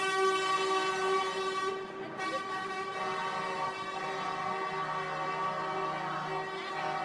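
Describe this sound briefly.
Truck air horns sounding almost without a break as a convoy of lorries rolls past, several horns at once.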